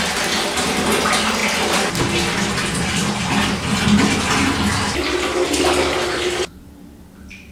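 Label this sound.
bathtub tap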